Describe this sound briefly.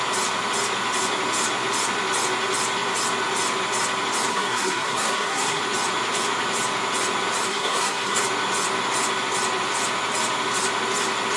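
Metal lathe running steadily, turning an aftermarket Stihl MS 660 chainsaw cylinder held in the chuck, squaring the cylinder's face to the bore. A steady whine, with a faint, even ticking over it.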